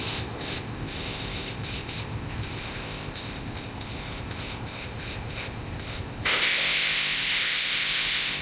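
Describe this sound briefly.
Airbrush spraying in repeated on-off bursts of hiss.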